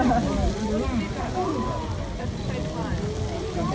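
Lady Knox Geyser erupting: the steady rushing roar of its water-and-steam column, with the overlapping chatter of the watching crowd on top of it.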